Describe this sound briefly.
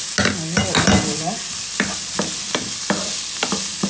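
Wooden spatula stirring diced carrots, peas, green beans and onion in a non-stick frying pan.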